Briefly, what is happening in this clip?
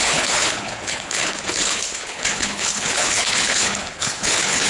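Gloved hands scooping and crumbling loose potting soil into a small plastic pot: long stretches of gritty rustling and crackling.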